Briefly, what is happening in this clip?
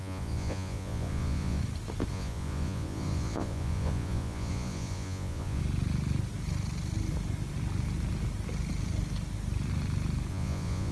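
Tabby cat purring, a faint low rumble that swells and eases in a slow, even rhythm.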